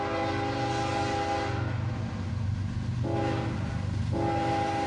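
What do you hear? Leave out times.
CSX ES44AH locomotive's horn sounding a series of long and short blasts as the train approaches, over the low rumble of its diesel engines, which grows steadily louder.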